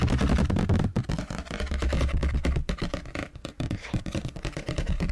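Fingertips and nails tapping and scratching rapidly on a stiff sheet of edible colored paper close to the microphones: ASMR tapping, a dense run of quick clicks with soft low thumps.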